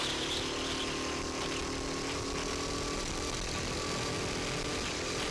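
Rental go-kart engine running at a fairly steady pitch, heard onboard from the driver's seat over a heavy rushing noise, with a slight change in pitch about halfway through.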